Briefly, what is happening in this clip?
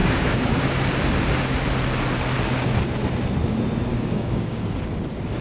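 BMW K1200S inline-four engine running under heavy wind rush on the action camera's microphone.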